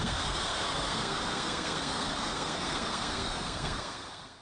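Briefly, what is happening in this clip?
Steady rushing of the tall Chagama Falls pouring down a rock face.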